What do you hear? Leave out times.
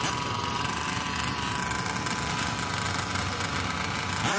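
Small engines of 1/5-scale RC buggies revving up and down as the cars race around the field, with the pitch rising and falling continuously.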